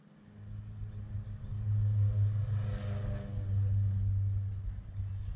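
A motor vehicle's engine running close by, swelling up over about a second and then holding a steady low drone.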